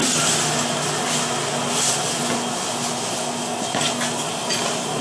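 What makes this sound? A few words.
dishes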